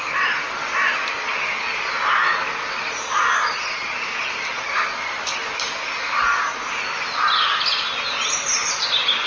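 Crows cawing over and over, short calls following one another every half second or so, over a faint outdoor hiss.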